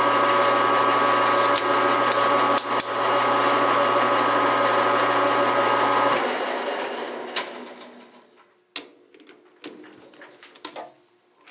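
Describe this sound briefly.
Metal lathe running steadily with a whine from its motor and gearing while a hand file is held against the spinning metal bushing to take the edge off.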